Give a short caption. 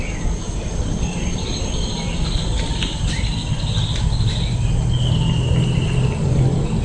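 Outdoor ambience: many short, high-pitched chirps from small birds or insects, over a low steady hum.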